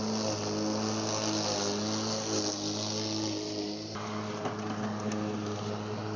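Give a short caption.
80-volt cordless electric lawn mower running through long grass.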